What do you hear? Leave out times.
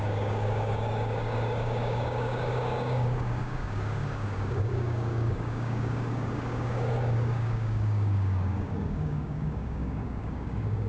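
STI performance muffler on a Subaru SK5 Forester's 1.8-litre turbocharged flat-four, with the uneven-firing boxer rumble, as the car is driven hard around a track. The engine note holds.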